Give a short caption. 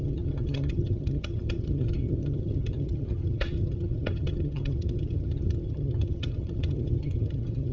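Wood fire burning in a fireplace: a steady low rumble of flames with irregular crackles and pops from the burning logs, a few of them sharper and louder.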